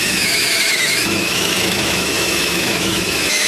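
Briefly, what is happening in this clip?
Handheld electric power tool running steadily, its pitch wavering slightly as it works.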